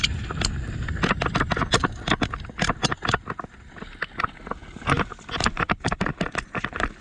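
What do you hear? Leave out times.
Mountain bike descending a rocky, loose-dirt downhill trail.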